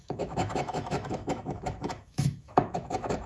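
A coin scratching the coating off a scratch-off lottery ticket in quick, rasping back-and-forth strokes, broken by a couple of short pauses.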